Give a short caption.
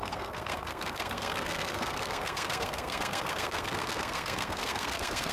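Aeronca Chief's Continental A-65 flat-four engine running at low taxi power, with the propeller blast buffeting an exterior microphone.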